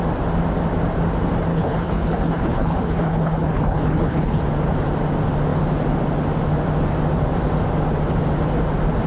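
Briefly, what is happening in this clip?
Cabin noise of a 1997 Chevrolet Blazer being driven, heard from inside the cab. Its 4.3 Vortec V6 gives a steady engine hum over constant road noise.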